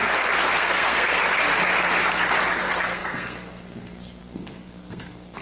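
Audience applauding, dying away about three and a half seconds in, followed by a few faint knocks.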